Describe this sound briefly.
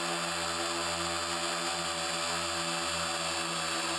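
Quadcopter's electric motors and propellers running steadily in flight, heard up close from the onboard camera: a loud drone of several steady tones that drift slightly in pitch.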